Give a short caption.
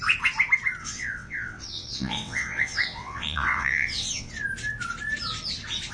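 White-rumped shamas (murai batu) calling during mating: a busy, unbroken run of varied chirps, short whistles and harsh notes, with a few dull thumps.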